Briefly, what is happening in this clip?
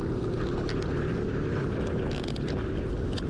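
2022 Yamaha EX Sport WaveRunner's 1049 cc three-cylinder four-stroke TR-1 engine running steadily under way, with wind buffeting the microphone and water spray hissing past.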